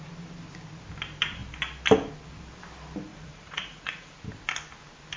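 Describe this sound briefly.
Hands handling paper strips and toy number cubes on a cloth-covered table: a few soft rustles and scrapes.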